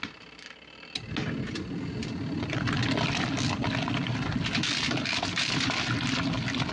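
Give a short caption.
Mini washing machine running a wash: its motor hums and the soapy water and clothes slosh in the tub.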